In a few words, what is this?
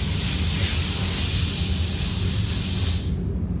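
hiss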